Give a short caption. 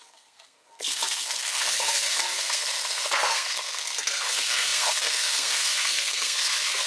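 Potatoes and meat tipped into hot oil in an iron wok over a wood fire.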